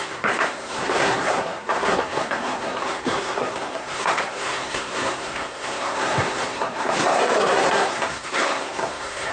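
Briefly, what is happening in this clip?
A dog tearing and rustling paper wrapping on a gift box, with continuous irregular crinkling and ripping.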